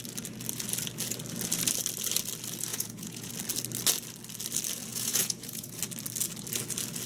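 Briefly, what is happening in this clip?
Santoku knife cutting through a bunch of enoki mushrooms in their plastic bag on a plastic cutting board, with repeated sharp knocks of the blade on the board and the plastic packaging crinkling as it is handled and torn away. A steady low hum runs underneath.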